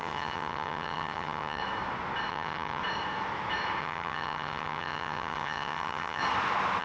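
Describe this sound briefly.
Approaching bi-level commuter train, its running noise building slowly.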